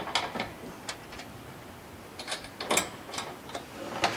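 Scattered light clicks and knocks of a mounting band being shifted and lined up around a deer-feeder barrel by hand, in a few short clusters with quiet gaps between.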